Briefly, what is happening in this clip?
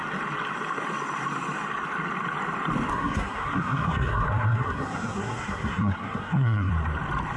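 Underwater recording of a compressor diver breathing.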